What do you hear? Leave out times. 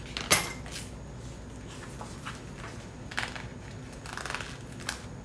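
Letter stickers being peeled off a sticker sheet and pressed onto a ruler: soft, scattered rustles and small clicks.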